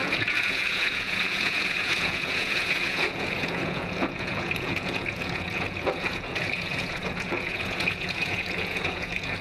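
Armitage Shanks toilet flushing: a steady, very powerful rush of water gushing into the bowl.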